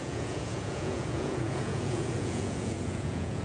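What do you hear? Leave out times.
Engines of several dirt modified race cars running hard around a dirt oval, their pitch rising and falling over and over as they go through the turns.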